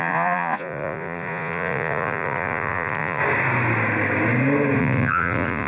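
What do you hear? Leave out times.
Rally cars taken hard through a tight bend one after another, engines revving up and falling back again and again through the gear changes, with tyre squeal and skidding.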